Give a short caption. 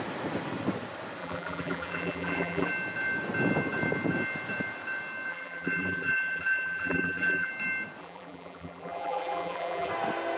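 A diesel freight locomotive's horn sounding in the distance: a long steady blast.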